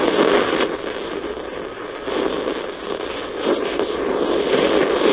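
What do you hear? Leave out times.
Static-like rushing hiss from the AccuTrak VPE ultrasonic leak detector's audio output as its probe is worked over a leaking copper tube in an evaporator coil.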